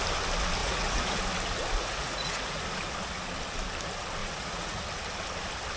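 A small stream running, a steady even rush of water.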